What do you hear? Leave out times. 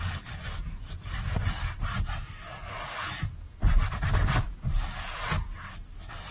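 Microfiber cloth wiping a fabric car seat cover, a soft rubbing in uneven strokes with short pauses, as foam upholstery cleaner is wiped up.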